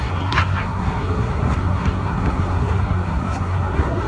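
Light footsteps and a few faint clicks over a steady low background rumble.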